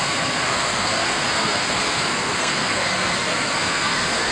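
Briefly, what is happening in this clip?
Floodwater running through a street: a steady, even rushing noise that does not change.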